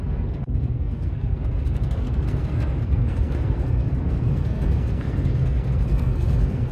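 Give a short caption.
Steady low rumble aboard a large ferry under way.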